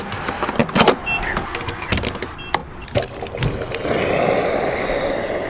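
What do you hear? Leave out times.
Fuel filler cap and gas pump nozzle being handled, a series of sharp clicks and knocks.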